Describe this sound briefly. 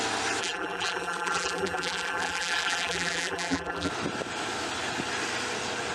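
GM GT22CW diesel-electric locomotive hauling a loaded freight train.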